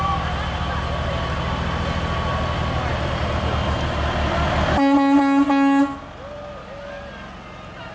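Diesel engine of a semi-truck tractor running close by as it rolls past, then a single blast of its air horn about four and a half seconds in, lasting about a second and the loudest sound here. After the horn the engine sound falls away and quieter crowd voices remain.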